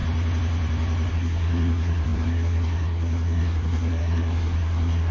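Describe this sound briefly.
A diesel multiple unit's underfloor engine drones steadily and low, heard from inside the carriage as the train moves off along the line.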